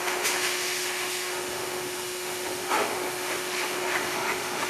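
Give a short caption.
K-9 heavy-duty dog dryer blasting air through its hose: a loud, constant motor hum under a steady rush of air. The airflow surges and flutters irregularly as the nozzle is worked through a Bernese mountain dog's thick wet coat.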